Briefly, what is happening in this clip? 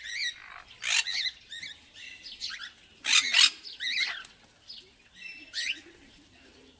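Animal sounds from several different animals in turn. First a run of short, sharp grunts or clicks.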